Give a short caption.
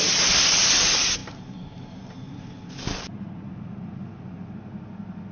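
Compressed-air gravity-feed paint spray gun spraying paint.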